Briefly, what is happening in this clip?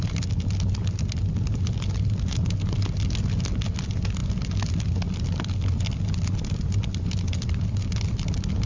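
Wood fire burning in a fireplace: frequent irregular sharp crackles and pops from the logs over a steady low rumble of flame.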